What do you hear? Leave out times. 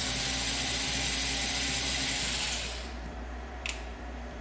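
Small Ryobi cordless screwdriver backing screws out of a battery pack's circuit board.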